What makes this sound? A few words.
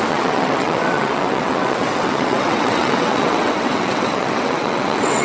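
light rail train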